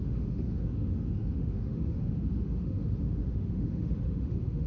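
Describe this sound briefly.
Steady low rumble of engine and airflow noise inside an Airbus A320 cabin in flight.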